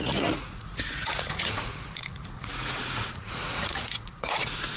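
Metal tongs clacking and scraping against a steel pot as boiled mud crabs are lifted out of the cooking water: a heavier clatter at the start, then a handful of sharp clicks about a second apart, over a steady low rumble.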